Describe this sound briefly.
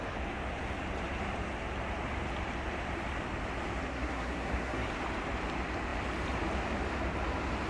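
Steady strait-side ambience of water wash and wind.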